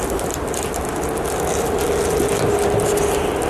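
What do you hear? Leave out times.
Low, steady outdoor rumble, like wind on the microphone, with faint scattered ticks and rustles from a wicker basket as a cat shifts in it.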